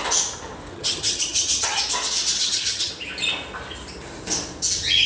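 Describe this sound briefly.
Caged pet birds, cockatiels among them, chirping and squawking in a dense, near-continuous chatter of short high calls.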